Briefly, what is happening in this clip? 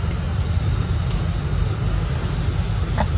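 A steady, high-pitched trilling chorus of forest insects, over a low rumble.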